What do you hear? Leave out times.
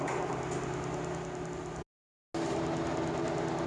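Steady background hum and hiss of room noise.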